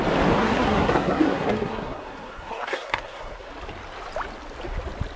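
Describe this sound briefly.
Sea surf washing on a sandy beach.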